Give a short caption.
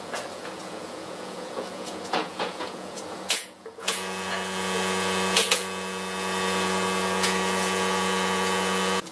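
A few sharp clicks and knocks.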